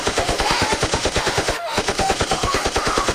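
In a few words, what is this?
sound effect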